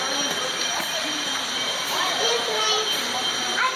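A steady background hiss, with faint voices of people and children talking in the distance now and then.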